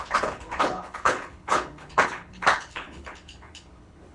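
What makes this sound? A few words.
applause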